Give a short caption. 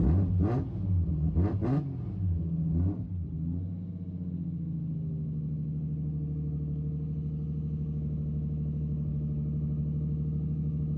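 Drift car's engine revving.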